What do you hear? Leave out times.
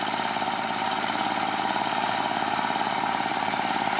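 Chinese D30 diesel engine of a water-channel digging machine running steadily under load while it cuts a channel through a wet rice field.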